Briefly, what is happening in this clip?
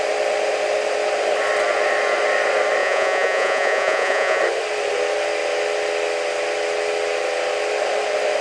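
Steady mechanical whir made of several held humming pitches.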